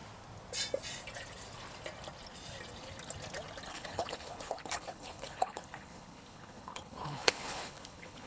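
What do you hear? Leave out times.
Small wood fire crackling faintly under a steel cup.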